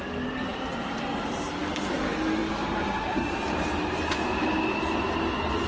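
London Underground Jubilee line train (1996 Stock) running through a tunnel, heard from inside the carriage: a steady rumble of wheels on rail with a whine slowly rising in pitch, and a couple of sharp clicks.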